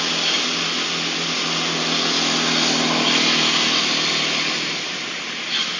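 Steady outdoor hiss with a distant engine hum underneath that fades out about four and a half seconds in, and one short high chirp near the end.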